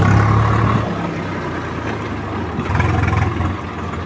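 Swaraj 744 FE tractor's three-cylinder diesel engine running as the tractor drives along, heard close up from on the tractor. It is louder for about the first second, then eases off a little.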